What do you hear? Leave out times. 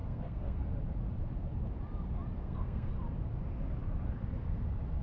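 Outdoor street ambience: a steady low rumble with faint voices of passersby talking.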